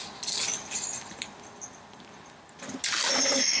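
Plastic baby toys being handled: faint rustles and clicks, a near-silent pause, then, about three seconds in, the plastic rings and beads of a clip-on pram toy rattle as it is picked up.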